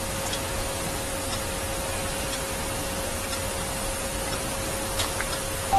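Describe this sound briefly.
Small humidifier running with a faint steady hum, with light ticks scattered unevenly through it.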